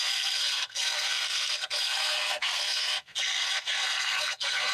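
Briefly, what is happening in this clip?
A sharp turning tool taking a roughing cut on a large wooden blank spinning at about 500 rpm on a Nova Neptune Max lathe.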